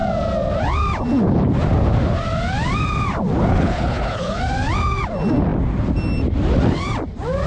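FPV racing quadcopter's motors whining, their pitch surging up and falling back about every two seconds with the throttle, over a rushing noise underneath; the pitch drops sharply near the end.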